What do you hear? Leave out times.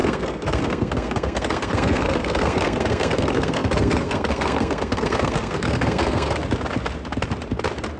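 Dense, rapid crackling and popping of firecrackers going off inside a burning Dussehra effigy, with louder bangs scattered through.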